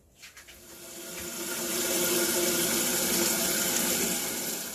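Water running from a tap, swelling up over the first two seconds, holding steady, then fading out near the end.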